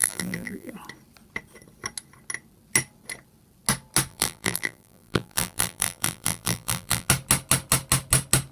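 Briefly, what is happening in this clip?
Sharp metal-on-metal taps of a hammer on a pin punch, working the spindle assembly of a circa-1972 Fein ASG 658 tapper off its shaft: scattered single taps and pairs.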